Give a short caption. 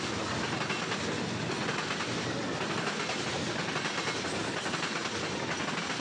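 Diesel freight train approaching.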